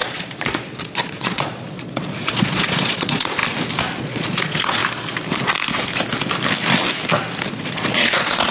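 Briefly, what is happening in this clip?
Plastic packing tape being picked at, peeled and torn off a heavily taped parcel, crinkling and crackling in irregular bursts, with a knife slitting through the tape wrap.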